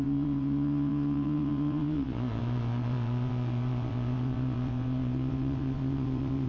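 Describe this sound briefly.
Engine of a 400 cc Zongshen-built Kawasaki Z1000 replica motorcycle accelerating through the gears.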